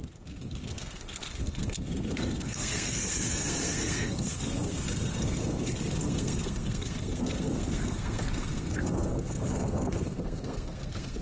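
Steady wind noise on the microphone, with a fishing reel whirring for about two seconds around two and a half seconds in.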